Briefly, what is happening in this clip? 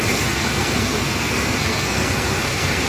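Proton Wira's air-conditioning blower fan running at high speed, a steady rush of air through the dashboard vents, pushing out leftover air-con cleaner foam.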